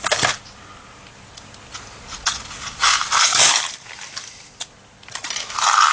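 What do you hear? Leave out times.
Hands rummaging through clutter on a wooden desk in search of a small dropped part: objects shifted and knocked.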